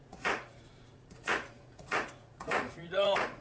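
Kitchen knife dicing carrots on a thin flexible plastic cutting board: five sharp chops, about half a second to a second apart.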